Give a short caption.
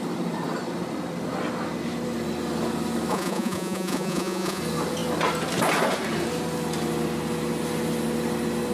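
Komatsu hydraulic excavator's diesel engine running steadily.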